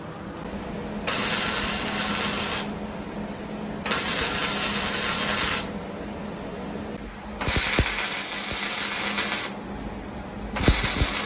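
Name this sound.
welder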